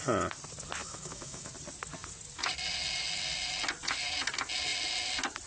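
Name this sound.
lawn tractor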